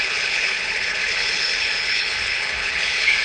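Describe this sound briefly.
H0-scale model freight train of hopper wagons running along the track, its wheels and running gear rattling steadily.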